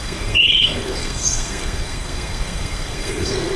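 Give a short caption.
A bird of prey calling.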